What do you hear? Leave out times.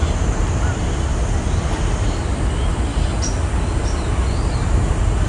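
Steady low background rumble with faint, scattered high-pitched chirps and a few light clicks.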